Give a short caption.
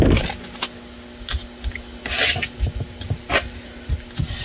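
Blue painter's tape pulled off the roll in a few short rips, with crinkling and light knocks as it is pressed down by hand.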